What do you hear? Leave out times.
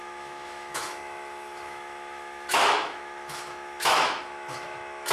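Pneumatic nail gun firing nails into the wooden loft framing.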